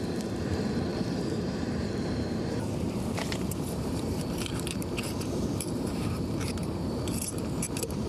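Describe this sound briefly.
A metal spoon clinking and scraping in a small camping-stove pot of steaming cockles being stirred.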